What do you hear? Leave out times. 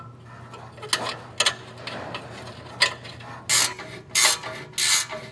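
Ratchet wrench driving the small 10 mm screws that hold the exhaust heat shield. A few scattered metal clicks and taps come first.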